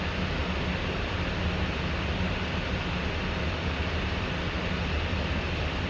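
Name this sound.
clicks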